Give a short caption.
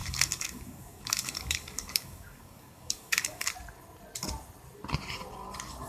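Handling noise from a leather snap-button sunglasses case and its packaging: scattered soft clicks, rustles and crinkles as the case is opened and the sunglasses are taken out.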